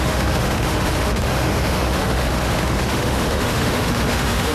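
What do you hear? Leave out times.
Kawasaki Ninja parallel-twin engine heard through an aftermarket carbon-fibre slip-on muffler, recorded right beside the exhaust while riding, under heavy wind and road rush. The engine note holds steady.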